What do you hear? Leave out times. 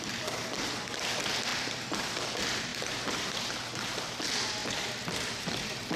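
Exhibition drill rifle being spun, tossed and caught, giving repeated sharp slaps and thuds as the rifle strikes gloved hands and body.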